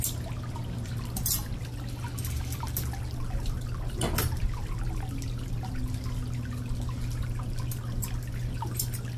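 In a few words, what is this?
scissors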